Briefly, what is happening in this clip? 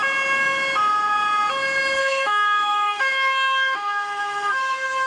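Ambulance two-tone sirens, each flipping back and forth between a high and a low note.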